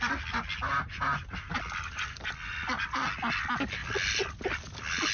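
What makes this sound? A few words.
duck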